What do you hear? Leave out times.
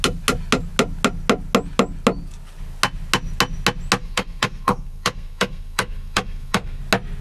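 Hand saw cutting through thin wooden poles.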